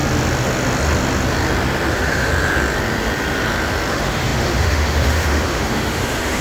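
Corded electric hair clippers running with a steady buzz as they are passed over a close-shaved scalp.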